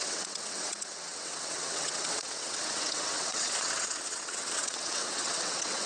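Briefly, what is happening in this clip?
Knife slicing a carrot and green beans on a small wooden cutting board.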